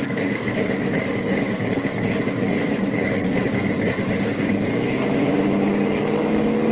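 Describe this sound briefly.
Loud car engine running.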